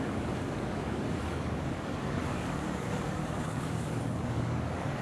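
Double-decker highway coach driving through a city intersection, its engine running steadily under the noise of road traffic.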